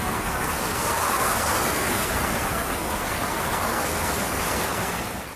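A steady rush of wind noise that swells about a second in, then cuts off suddenly near the end.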